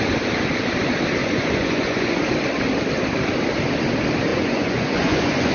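Soča river's clear water rushing steadily over stones and boulders in shallow rapids.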